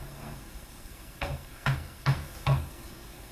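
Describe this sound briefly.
Handling noise on a wooden table.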